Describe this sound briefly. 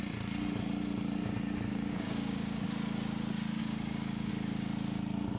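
Small gas-engine pressure washer running steadily under load while its wand sprays water on a truck's body and into the wheel well, rinsing off foam.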